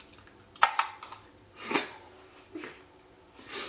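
A few short, sudden mouth noises and clicks from people chewing and reacting to jelly beans. The sharpest comes about a second in, another about two seconds in, and there is a breathy puff near the end.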